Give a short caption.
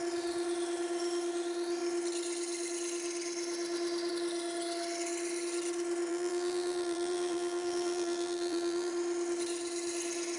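Makita 9820 electric water stone sharpener running with a steady motor hum. A plane iron held in a jig is ground on its 120-grit coarse wheel, rough grinding the bevel back toward 25 degrees.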